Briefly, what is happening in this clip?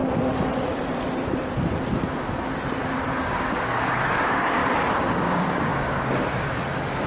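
City street traffic and wind noise heard while riding a bicycle.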